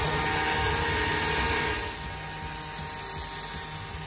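Jewelry CNC's spinning diamond-cut head running and cutting a shiny background into the flat face of a metal bangle: a steady mechanical whir. It drops in level about two seconds in, and a higher hiss joins about a second later.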